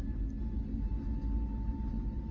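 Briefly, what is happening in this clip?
An airliner's jet engines heard from inside the cabin, spooling up to takeoff thrust.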